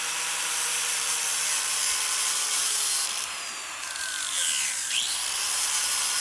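Angle grinder with a carving disc running against an oak walking stick, grinding grooves into the wood: a dense hiss of abraded wood over the motor's whine. It eases off for about a second a little past the middle, bites in again, and drops away at the end.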